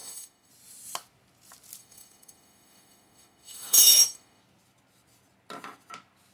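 Wooden shelf boards being handled and set down on a tile floor: scattered short scrapes and knocks, the loudest a harsh scrape about four seconds in, with two more small knocks near six seconds.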